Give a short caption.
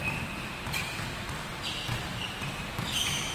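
Basketball being dribbled on a hardwood gym floor, bouncing at an irregular pace.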